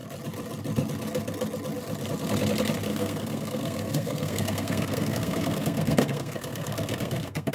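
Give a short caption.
Wire whisk beating foamy, soapy liquid in a glass bowl, its wires rattling rapidly against the glass.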